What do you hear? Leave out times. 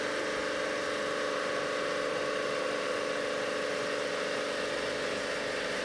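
Sunnen HBS-1300 cylinder-head resurfacing machine running steadily with several whining tones, resurfacing a welded Volvo 240 cylinder head flat.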